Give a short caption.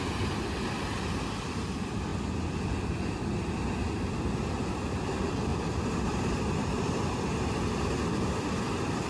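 Heavy surf on a sandy beach: a continuous wash of breaking waves and foaming whitewater.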